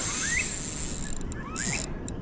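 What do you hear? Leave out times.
Fishing reel being cranked in steady turns to wind in a hooked fish.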